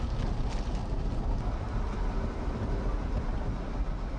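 Steady rumble of a vehicle driving on a wet road in a storm, with wind and rain noise and a few raindrop ticks in the first second or two.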